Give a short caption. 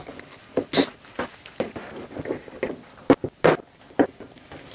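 Knipex wire strippers cutting through a heavy welder extension cord: a run of irregular clicks and crunches as the jaws work through the jacket and copper.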